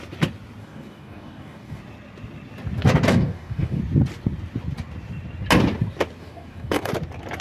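Scattered knocks and clicks, with a low rumble of wind on the microphone for a second or two about three seconds in.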